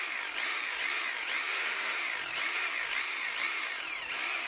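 DCA AZC05-26B SDS rotary hammer running with no load in hammer mode: a steady, continuous hammering action over the motor noise. It sounds strong.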